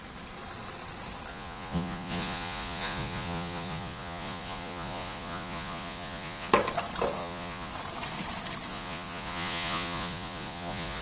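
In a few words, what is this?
boiling curry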